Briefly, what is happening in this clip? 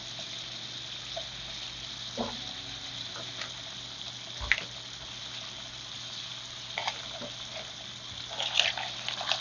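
Seafood simmering in a frying pan, a steady bubbling hiss with occasional clicks of clam and mussel shells.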